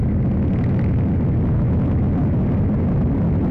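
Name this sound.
motorcycle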